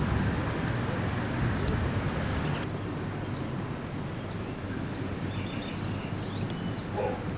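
Steady outdoor background noise with a hiss, shifting in tone about three seconds in, with a few faint bird chirps in the second half.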